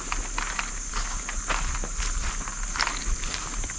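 Footsteps through woodland undergrowth at a slow, uneven pace, with short crackling strikes about once or twice a second, over a steady high-pitched drone.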